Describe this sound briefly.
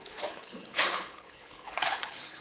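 Hands handling a plastic drone remote controller: scattered light clicks and rustles.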